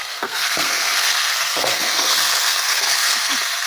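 Chicken pieces in masala sizzling in a hot pan, stirred with a metal spatula that knocks and scrapes against the pan a few times. The sizzle swells about half a second in and then holds steady.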